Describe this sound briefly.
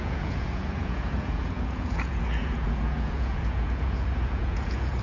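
Outdoor city ambience dominated by a steady low rumble of road traffic.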